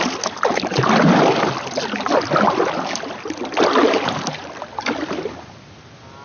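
Kayak paddle strokes: the blades dipping and splashing in the water about every second and a quarter, fading out near the end as the paddling stops.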